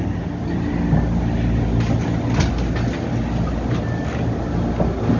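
Steady low mechanical hum, like a motor or engine running, with a few faint knocks.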